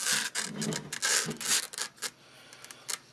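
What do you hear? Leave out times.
Irregular rubbing and scraping in short bursts with brief lulls: handling noise from feeding an inspection camera's cable into a furnace heat exchanger.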